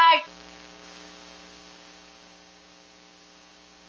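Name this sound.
woman's voice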